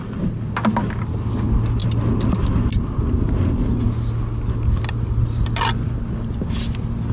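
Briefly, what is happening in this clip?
A steady low rumble with an engine-like hum running through it for much of the time, and scattered sharp clicks and scrapes of fishing rod and reel being handled.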